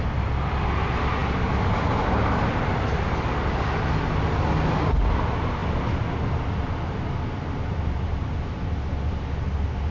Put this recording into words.
Quiet little town, In the vicinity of the level crossing, Birdsong sound, Traffic Sound, Train traveling through, Very hot weather, Zoom H2n MS+XY